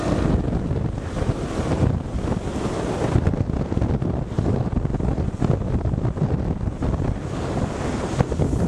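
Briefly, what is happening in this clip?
Wind buffeting the microphone of a moving motorcycle, with engine and road noise underneath.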